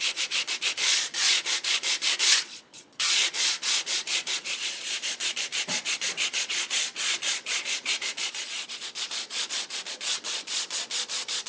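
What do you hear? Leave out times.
Sandpaper on a hand sanding block rubbing a walnut repair patch flush with the chair's wood.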